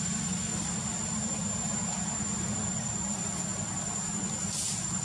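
Steady background noise: a low continuous rumble with a constant thin high-pitched tone above it, and a short hiss about five seconds in.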